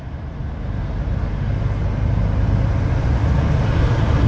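Truck diesel engine running as the truck drives on, a low rumble that grows steadily louder.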